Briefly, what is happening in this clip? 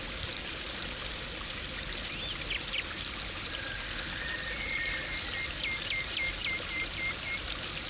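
Garden pond water splashing and trickling steadily.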